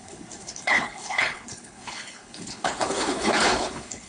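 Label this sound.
pots and dishes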